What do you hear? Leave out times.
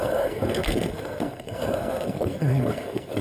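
Scuffing and crunching on rocky gravel, broken by about four sharp knocks, as a stranded heavy motorcycle is being manhandled.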